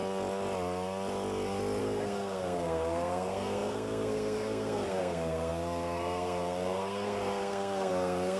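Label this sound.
stump grinder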